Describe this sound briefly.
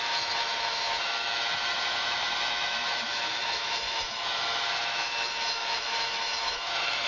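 Handheld Dremel-type rotary tool running steadily at high speed, its sanding drum grinding down a small wooden dowel knife handle.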